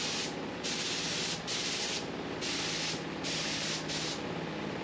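Gravity-feed compressed-air paint spray gun hissing in short passes, about five bursts each under a second long, as red paint goes onto a car body. Under it runs the steady rush of a shop exhaust fan.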